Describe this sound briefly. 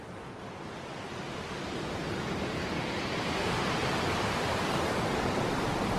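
A heavy torrent of water pouring down and splashing over a room, like a cloudburst indoors.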